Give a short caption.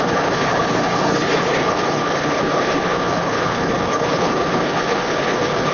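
Wood-Mizer portable band sawmill with its Kohler engine running steadily at an even pitch while the band blade saws through a rotten black walnut log.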